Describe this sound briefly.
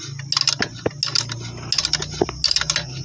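Ratchet wrench clicking in short, uneven strokes as it turns the nut of a threaded bush puller on a motorcycle swingarm, drawing out the worn swingarm pivot bush.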